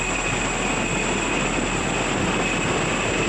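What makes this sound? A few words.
angle grinder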